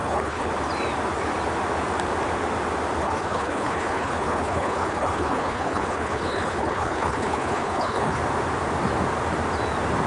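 Outdoor background of steady hiss with a low hum, and a small bird giving a few short falling chirps every second or two.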